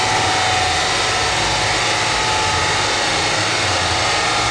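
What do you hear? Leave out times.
Steady, even noise of a large dyno cooling fan blowing at the front of a car on a rolling road, with the car's engine idling underneath; no revving.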